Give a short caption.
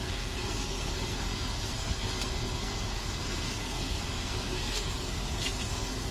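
Shrimp sizzling steadily in butter in a stainless steel frying pan over a constant mechanical hum.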